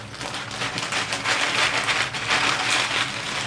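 Packaging crinkling and rustling in the hands, an uneven papery-plastic crackle.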